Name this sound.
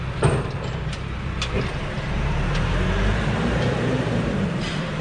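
tractor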